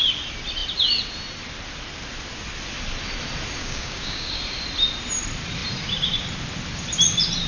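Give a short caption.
Small birds chirping in the background, with many short high calls scattered throughout.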